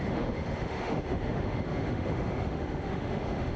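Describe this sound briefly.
Racing kart engine running hard under an onboard microphone, its revs rising and falling through the corners over a dense, steady rumble.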